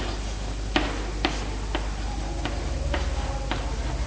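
Chalk writing on a chalkboard: a series of irregular sharp taps, about seven in four seconds, as the chalk strikes the board while forming letters, over a faint low hum.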